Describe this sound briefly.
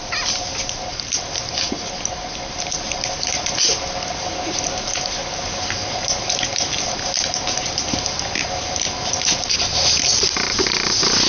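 Boston Terrier puppies about three weeks old squeaking and whimpering.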